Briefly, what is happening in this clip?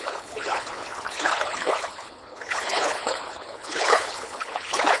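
Small waves lapping against a pier on calm water.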